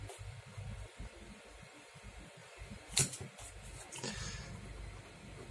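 Ballpoint pen drawing on sketchbook paper: soft rubbing of the hand on the page and a short scratchy stroke, with one sharp tick about two and a half seconds in.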